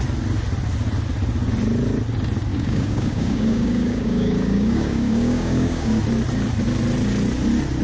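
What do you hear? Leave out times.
ATV engines running steadily as quad bikes crawl along a muddy trail.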